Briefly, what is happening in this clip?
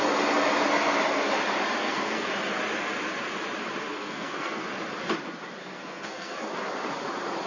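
Heavy diesel trucks running under load up a winding grade.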